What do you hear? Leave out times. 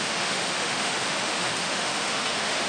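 Steady rain falling: an even hiss with no let-up.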